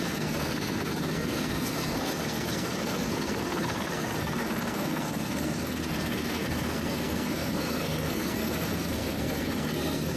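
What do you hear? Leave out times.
Presidential helicopter's turbine engines running on the ground: a steady rush with a thin high whine, unchanging throughout. Air Force One's jet engines, fading as it climbs away, may add to the rush.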